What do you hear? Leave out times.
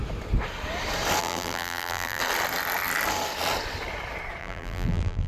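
String trimmer cutting grass in about four bursts, its whine rising and falling as the throttle is squeezed and let off.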